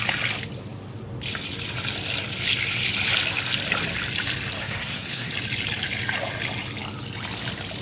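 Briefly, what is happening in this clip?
A stream of water pouring and splashing into a metal cooking pot full of beef trotters and bones, filling it to cover the meat.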